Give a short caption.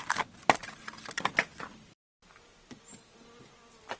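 Split oak firewood knocking and clattering as pieces are lifted off a woodpile and loaded into a brick oven.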